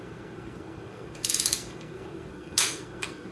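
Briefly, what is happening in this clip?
Torque wrench ratcheting in short bursts as oil pump and pickup tube bolts are tightened, with single sharp clicks between the bursts, about a dozen strokes in all.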